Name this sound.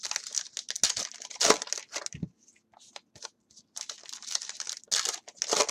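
card pack wrapper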